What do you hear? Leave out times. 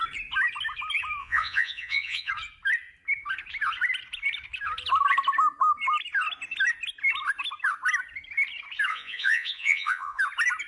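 Yellow-vented bulbuls (trucukan) and zebra doves (perkutut) calling together: dense, overlapping chatter of quick repeated notes, with a few brief lulls.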